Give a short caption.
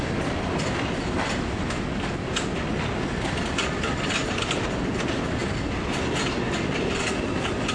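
Empty coal hopper cars of a freight train rolling by on a curve: a steady rumble with the clatter of wheels over the rail joints.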